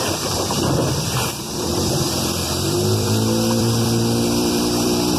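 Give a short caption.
Motorboat engine running at speed with rushing water and wind noise.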